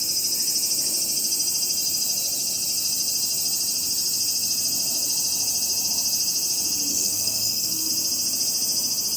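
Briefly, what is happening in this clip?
A steady, high chorus of insects shrilling in the grass and trees.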